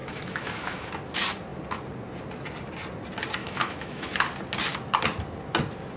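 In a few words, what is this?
cling film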